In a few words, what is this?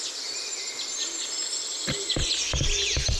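ibex hooves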